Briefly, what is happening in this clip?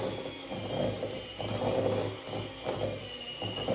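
Electric hand mixer running steadily, its beaters churning butter and sugar in a glass bowl to cream them. The motor's whine holds one pitch while the level swells and dips as the beaters work through the mixture.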